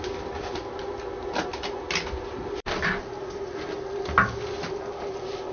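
Kitchen clatter at a fried-rice stove: a metal spatula scrapes and clinks against a large wok of fried noodles and rice, then, after a cut, paper is handled and folded as a portion is wrapped. All of it sits over a steady hum, with the loudest sharp sound about four seconds in.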